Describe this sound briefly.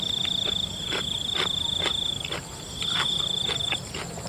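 Crickets trilling in on-and-off bursts over a steady high insect whine, with sharp crunchy clicks of close-up chewing.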